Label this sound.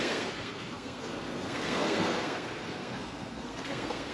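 ocean waves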